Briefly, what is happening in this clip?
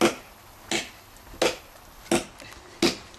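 Cold Steel Trail Hawk tomahawk chopping into a hard seasoned elm log, sharp strikes of steel into wood.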